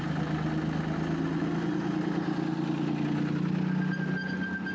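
Engine of a small narrow-gauge locomotive running steadily as it draws up and passes close by, with a thin whine coming in near the end.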